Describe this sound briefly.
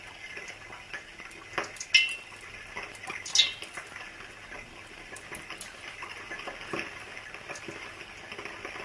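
A metal pan heating on a high flame gives a steady hiss, with scattered metallic ticks and clinks.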